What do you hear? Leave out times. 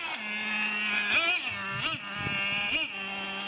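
Traxxas Jato 3.3 nitro RC car's small two-stroke glow engine, fitted with a Traxxas exhaust deflector, revving hard and easing off again and again in high-pitched rising wails as the car is driven. A few sharp cracks are mixed in.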